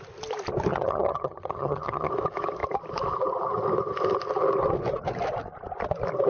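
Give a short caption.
River water heard through a camera microphone pushed underwater: a light rush of the current.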